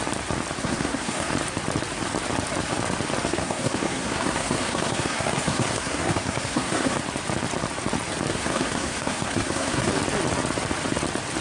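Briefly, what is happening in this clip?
Steady rain falling on wet grass and puddles, an even continuous patter.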